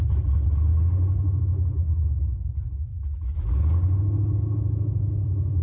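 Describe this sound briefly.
LS-swapped 1978 Chevy pickup's 4.8-litre LS V8, with an aftermarket Texas Speed cam and headers, running loud just after start-up, heard from inside the cab.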